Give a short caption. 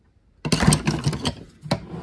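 Hand tools clattering and knocking as a screwdriver is picked out of a cluttered tool drawer.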